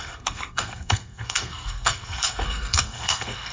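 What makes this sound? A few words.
paint brayer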